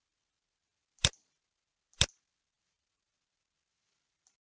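Two sharp computer mouse clicks about a second apart, with dead silence around them.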